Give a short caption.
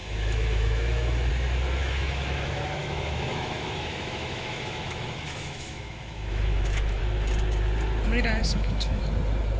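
Articulated truck's engine and road noise heard inside the cab as it drives off, with a heavy low rumble that swells and eases several times and an engine note that rises repeatedly as it pulls away.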